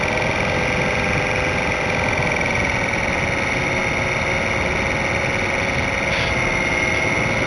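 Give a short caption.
RC Super Cub model plane's motor and propeller running steadily in flight, heard from a camera on board: a whine that wavers slightly in pitch over a rush of wind noise.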